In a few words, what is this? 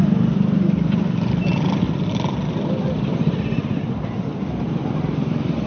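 motorcycle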